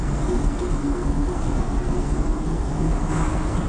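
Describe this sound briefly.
Engine and tyre noise inside a moving car's cabin, steady and mostly low in pitch, with brief swells as oncoming cars pass.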